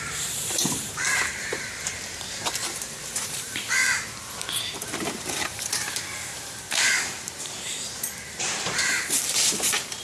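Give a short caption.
Crows cawing several times, with sharp clicks and knocks of metal tools and parts being handled.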